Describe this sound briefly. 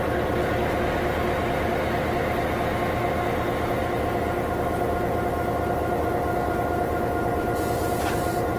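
Class 66 diesel-electric locomotive's EMD two-stroke V12 engine heard from inside the cab, running steadily.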